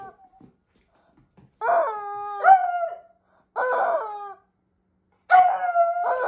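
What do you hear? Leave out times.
Rubber screaming chicken toy squeezed over and over: about seven loud screams, mostly in quick pairs. Each holds a steady pitch with a hiss of air over it.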